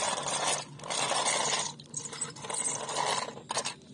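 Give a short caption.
Plastic toy car-hauler truck pushed along concrete, its small plastic wheels and body scraping and rattling in several bursts.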